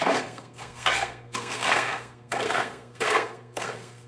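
Trowel scraping and sloshing through wet, soupy sand-and-cement mortar in a plastic tub, mixing it in about five strokes less than a second apart.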